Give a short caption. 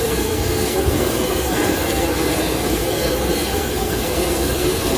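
A power sander running steadily on a body panel: a continuous whirring hum with an even hiss.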